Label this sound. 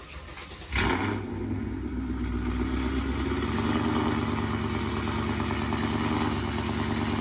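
car engine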